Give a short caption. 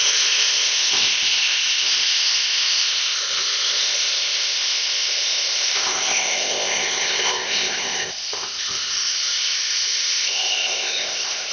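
Angle grinder with a thin cutoff wheel cutting through the sheet-metal floor and kick panel of a 1966 Ford F100 cab, a loud, steady grinding with a motor whine. The whine briefly drops and picks up again a few times as the wheel is eased off and back into the cut.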